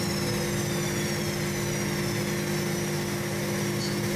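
Steady low background hum with faint high tones that slowly fall in pitch.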